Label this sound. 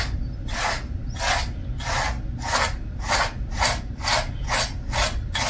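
dog brush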